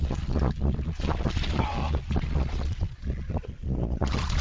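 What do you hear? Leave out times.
Wind buffeting the microphone with a steady low rumble.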